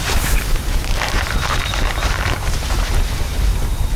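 Irregular rustling and scuffing of leaf litter and gear, over a steady low rumble.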